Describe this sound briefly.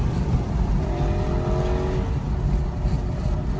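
Camaro ZL1's supercharged 6.2-litre V8 heard from inside the cabin while cruising, a steady low rumble with road noise.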